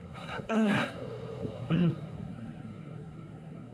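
Two short, wordless vocal sounds from a man, the first falling in pitch about a second in and a briefer one at about two seconds, over a steady low hum.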